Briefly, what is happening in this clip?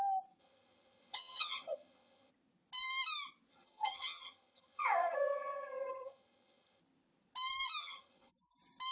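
Beagle–schnauzer mix howling along with his squeaky toy.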